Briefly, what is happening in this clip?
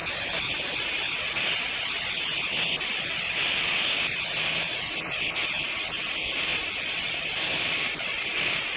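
Small electric angle grinder with an old, worn flap disc running steadily against an oiled cast-iron wood cook stove top, sanding off thick rust.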